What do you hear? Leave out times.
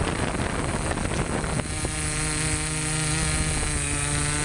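DJI S800 hexacopter's electric motors and propellers humming.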